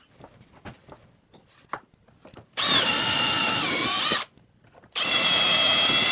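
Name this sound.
cordless drill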